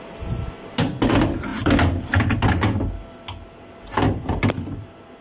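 Knocks and clatter of hard plastic and metal parts being handled as a refrigerator's fan motor and its plastic housing are worked loose: a run of sharp irregular knocks over several seconds, loudest in the middle.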